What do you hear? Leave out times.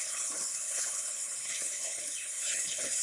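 Shallots and tomatoes sizzling in hot oil in a clay pot, a steady hiss, with a wooden spatula scraping and stirring them in repeated strokes.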